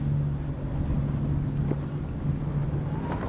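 Powerboat engines running at a steady, unchanging pitch, with water rushing and wind buffeting the microphone.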